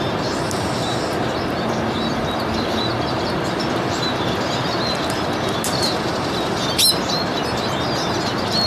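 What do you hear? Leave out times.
Small songbirds chirping faintly now and then over steady outdoor background noise.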